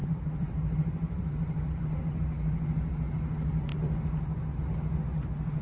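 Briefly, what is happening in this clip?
Steady low engine hum and running noise of a moving vehicle.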